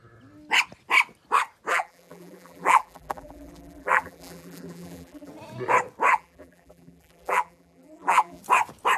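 A small sheepdog barking sharply about a dozen times in short irregular bursts as it herds Zwartbles ewes and lambs, with the sheep bleating in between.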